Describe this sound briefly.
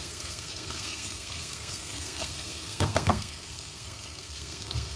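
Sliced onions sizzling in hot oil in a non-stick pan as a plastic spatula stirs them.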